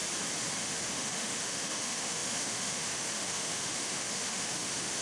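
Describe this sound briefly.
Waterfall pouring into a rock plunge pool: a steady rushing of falling water.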